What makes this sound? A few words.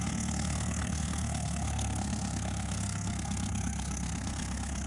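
aircraft engine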